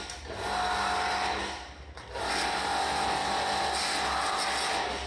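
Small high-pressure washer pump (jet cleaner) running in two bursts, a short one and then a longer one of about two and a half seconds, with a steady whine and hiss, as the spray gun is triggered to wash an air conditioner's evaporator.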